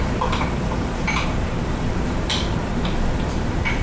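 A spoon ticks and clinks against a glass bowl as chopped mushrooms are scraped out into a cooking pot. There are a handful of separate light taps, about one a second, over a steady low hum.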